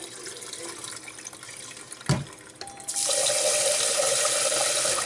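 Rice being swished by hand in water in a rice cooker's inner pot, then a sharp knock about two seconds in. About three seconds in, the kitchen faucet runs hard into the pot for about two seconds and shuts off abruptly, filling it to rinse the rice.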